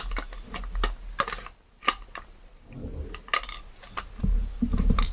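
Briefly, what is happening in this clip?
Irregular light clicks and taps of hard plastic airsoft MP5 parts as a replacement stock is tried on by hand.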